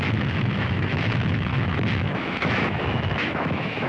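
Battle sounds on an old newsreel soundtrack during a tank clash: a continuous low rumble shot through with many rapid cracks of gunfire and blasts.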